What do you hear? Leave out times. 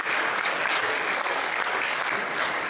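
Audience applauding: dense, steady clapping that breaks out all at once.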